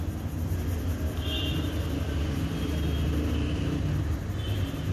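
Low, steady background rumble, with faint short high-pitched tones about one and a half seconds in and again near the end.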